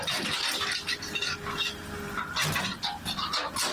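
Hitachi hydraulic excavator working: its diesel engine running under load, with frequent knocks and clatter of rock and soil, and a steady whine through the first half.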